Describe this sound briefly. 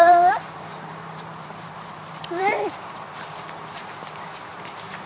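A toddler's wordless, high-pitched vocalizations: four short babbling calls.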